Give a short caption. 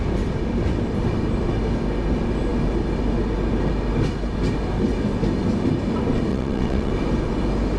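Passenger train running, heard from on board: a steady rumble of wheels on track.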